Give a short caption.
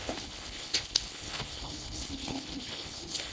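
Chicken kebabs sizzling over a charcoal grill: a faint steady hiss with scattered sharp crackles and pops from the coals and dripping fat.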